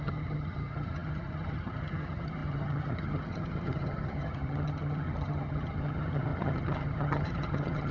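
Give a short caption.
Honda CBR250R's single-cylinder engine running on its stock exhaust under way, with wind rumbling across the microphone.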